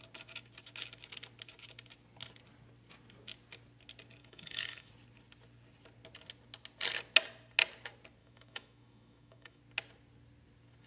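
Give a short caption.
Irregular small clicks and taps of a metal hinge bracket and screws being handled and set by hand against a vinyl window sash.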